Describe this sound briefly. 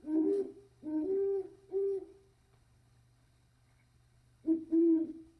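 A pair of great horned owls hooting in duet, the two birds' deep hoots at slightly different pitches overlapping.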